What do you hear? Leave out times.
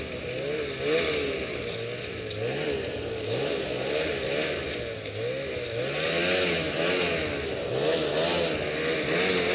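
Ski-Doo Summit X 800R E-TEC snowmobile's two-stroke twin engine running under load.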